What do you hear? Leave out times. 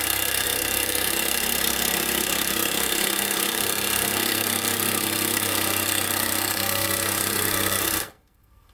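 Bosch 12-volt cordless impact driver driving a 3-inch deck screw into a 2x4. A brief blip of the trigger comes first.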